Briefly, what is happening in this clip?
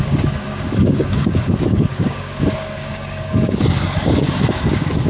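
Sumitomo hydraulic excavator digging and dumping soil.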